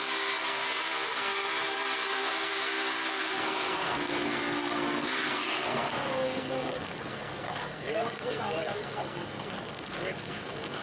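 Union Pacific 844's steam chime whistle sounding one long blast of several notes together, with a hiss of steam over it, cutting off about five and a half seconds in. A quieter, lower steady sound of the approaching locomotive continues after it.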